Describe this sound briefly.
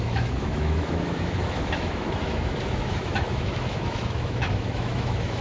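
A 1950 Studebaker Champion's 2.8-litre side-valve inline-six running as the car rolls slowly along a dirt lane, with a steady low rumble and tyre noise.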